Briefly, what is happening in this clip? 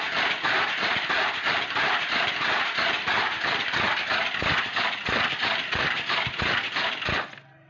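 Tamiya mini 4WD car with a rewound high-speed 'dinamo setan' motor running on a plastic slot track.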